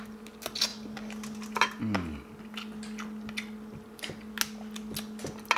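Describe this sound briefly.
Close-miked eating sounds: scattered sharp, wet clicks and cracks as crab and shrimp meat is pulled apart by hand and chewed, over a steady low hum.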